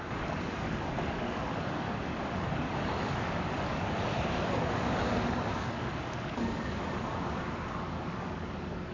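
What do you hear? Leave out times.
Steady road traffic noise.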